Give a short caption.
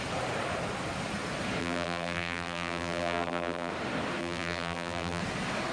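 Steady jet airliner engine noise mixed with wind and rain hiss.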